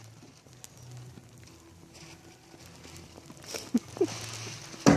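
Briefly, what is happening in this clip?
Footsteps crunching in snow, uneven and intermittent, with a few sharper, louder crunches.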